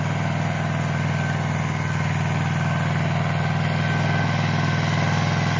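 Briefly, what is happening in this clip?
Pasquali 425 compact 4x4 tractor's engine running steadily under load, driving a Maschio rotary tiller that churns the orchard soil. It grows slowly louder as the tractor comes closer.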